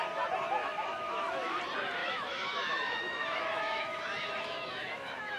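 Many voices shouting and calling at once across an outdoor ultimate frisbee field, from players on the pitch and spectators on the sideline. A faint steady tone comes in near the start, stops, and returns about two-thirds of the way through.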